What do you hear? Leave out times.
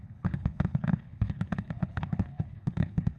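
Fireworks grand finale.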